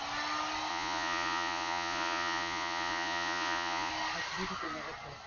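Heat gun blowing air, its motor spinning up to a steady hum at the start. It is switched off a little before the end and the rush of air dies away.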